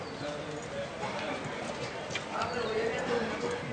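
Footsteps of a woman walking up a concrete alley, a series of short clicks, under faint background voices.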